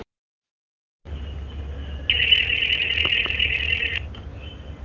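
Phone ringing tone heard while a call is being placed: a high, buzzing ring that sounds for about two seconds, pauses, then rings again, over a low steady hum. Near the start is a second of dead silence at an edit cut.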